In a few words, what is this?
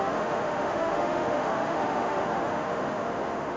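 ambient noise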